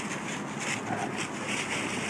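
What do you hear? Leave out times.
Two dogs wrestling and scuffling on leaf-strewn grass: irregular rustling and crunching of dry leaves and grass under their paws and bodies, over a steady hiss.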